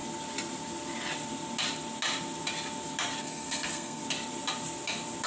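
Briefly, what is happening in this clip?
Metal spoon scraping and clinking against a stainless steel frying pan while stirring a thick spice paste.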